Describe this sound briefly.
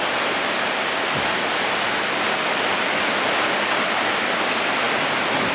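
Heavy rain pouring down in a steady, even hiss, with water streaming off the edge of a roof.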